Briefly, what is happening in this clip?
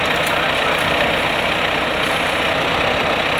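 Concrete mixer truck's engine running steadily during the concrete pour.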